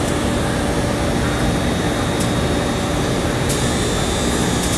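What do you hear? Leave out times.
Steady hum and air noise of a large machine shop's ventilation and equipment running.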